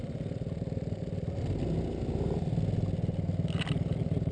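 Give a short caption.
Off-road buggy's small engine running at low, steady revs.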